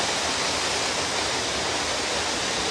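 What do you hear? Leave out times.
Steady rush of water from a waterfall, slowly getting fainter.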